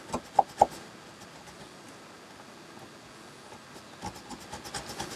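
Small modelling chisel scraping raised switch and knob detail off a plastic model cockpit sidewall: a few faint ticks about half a second in, then a quick run of fine scratchy scraping near the end.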